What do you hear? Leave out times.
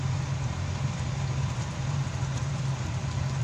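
A steady low rumble with a metal spoon clicking against a metal cooking pan a few times.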